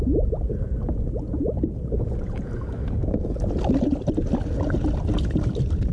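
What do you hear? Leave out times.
Wind buffeting the microphone over water lapping and gurgling around a kayak's hull, with small knocks and rustles of gear being handled on the deck.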